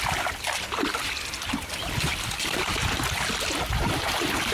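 Shallow pond water splashing and trickling in many quick, irregular small splashes as men wade and haul a fishing net through it.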